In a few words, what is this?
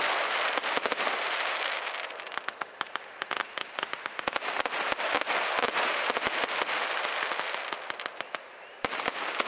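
fireworks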